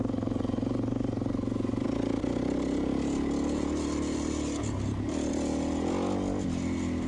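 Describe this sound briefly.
Suzuki LT-Z 400 quad's single-cylinder four-stroke engine under way on a dirt track. Its pitch climbs and falls several times as the rider accelerates and eases off.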